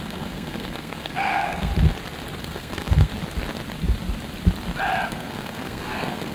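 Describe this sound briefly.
Steady rain pattering on the tent's fabric.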